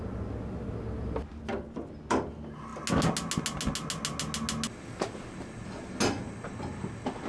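Gas hob burner igniter clicking rapidly, about eight clicks a second for nearly two seconds, as the burner lights, followed by a faint steady hiss. One single sharp click comes about a second after the clicking stops.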